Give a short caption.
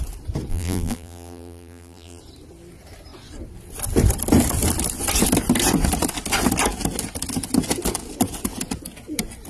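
Domestic pigeons cooing.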